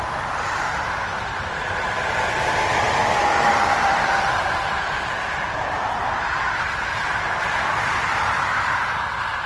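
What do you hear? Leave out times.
Highway traffic passing close by, tractor-trailers among it: tyre and engine noise that swells and fades as each vehicle goes past.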